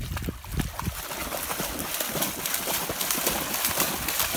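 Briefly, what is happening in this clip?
Dogs wading and splashing through shallow lake water.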